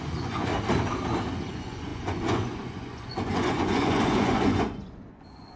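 Tosaden streetcar running noise, a rattling rumble of wheels on rail and the car body, swelling a few times and then dropping away suddenly about four and a half seconds in.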